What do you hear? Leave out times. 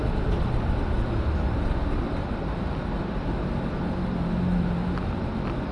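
City bus engine and cabin rumble heard from inside the passenger cabin.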